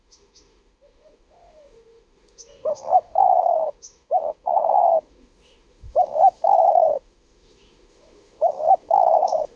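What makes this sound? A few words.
dove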